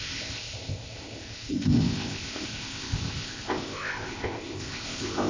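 A steady hissing noise that grows louder about one and a half seconds in, with faint voices in the background.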